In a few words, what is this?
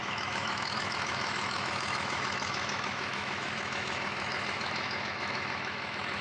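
diesel locomotive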